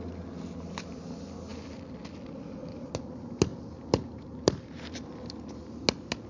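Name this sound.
airplane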